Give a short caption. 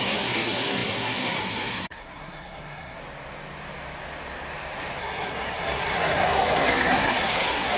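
Class 68 diesel-electric locomotive, with its Caterpillar V16 engine, running under power with a deep, loud drone as it approaches hauling a rake of Mk3 coaches.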